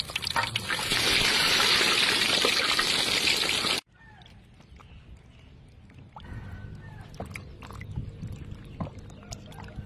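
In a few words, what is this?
frying fish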